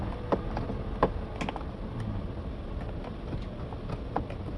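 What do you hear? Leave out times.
Screwdriver working at the plastic door handle trim of a 2011 Audi A5 door panel: scattered small clicks and plastic creaks.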